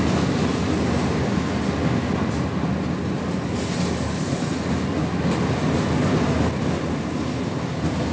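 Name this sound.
freight train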